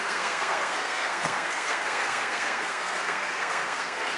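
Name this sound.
applause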